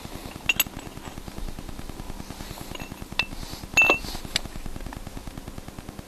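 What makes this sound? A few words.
metal clinks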